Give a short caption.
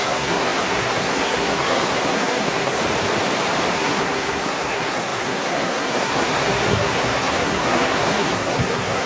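A small stream running over rocks, a steady hiss of flowing water.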